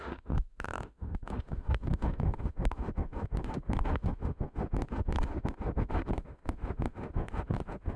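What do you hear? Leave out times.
Syringe needles scratching and poking into the foam windscreens of a Tascam DR-40X recorder's microphones, heard very close as a dense, rapid crackly scratching.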